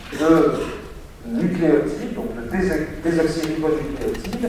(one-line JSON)
{"title": "Centre, Ottignies-Louvain-la-Neuve, Belgique - A course of biology", "date": "2016-03-18 08:25:00", "description": "In the very very very huge Socrate auditoire, a course of Biology.", "latitude": "50.67", "longitude": "4.61", "altitude": "116", "timezone": "Europe/Brussels"}